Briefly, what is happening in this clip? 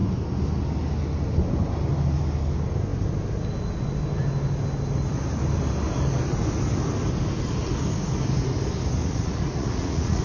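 Articulated city bus's diesel engine running with a steady low drone, over street traffic noise.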